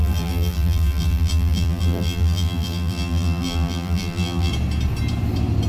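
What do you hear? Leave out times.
Railroad crossing bell ringing in rapid, even strokes while the crossing gates rise, over a steady low engine rumble.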